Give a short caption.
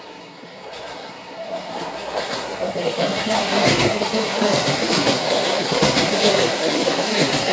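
Keio electric commuter train running along the platform, its wheels clattering over the rail joints.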